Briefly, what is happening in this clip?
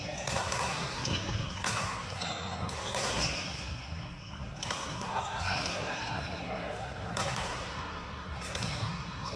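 Badminton rally: rackets striking the shuttlecock in repeated sharp cracks, with brief high-pitched squeaks from shoes on the wooden court, echoing in a large hall.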